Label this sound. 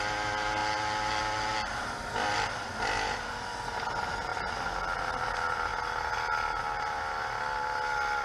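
motorcycle engine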